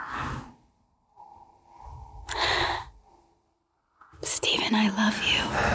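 A man's emotional breathing while close to tears: a breathy sigh at the start and a sharp in-breath about two and a half seconds in. Louder broken vocal sounds follow near the end.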